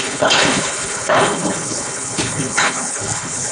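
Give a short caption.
Kitchen tap running steadily into a stainless steel sink as dishes are rinsed under the stream, with scattered knocks and clinks of the dishes.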